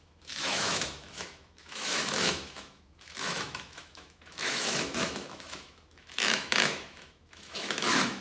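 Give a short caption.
Thin clear plastic protective film being peeled and crumpled off a stainless-steel refrigerator door, crinkling and rustling in repeated irregular bursts.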